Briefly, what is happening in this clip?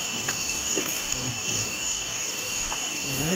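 Night-time chorus of forest insects: a steady, high-pitched, continuous trilling at two pitches, with a few faint clicks.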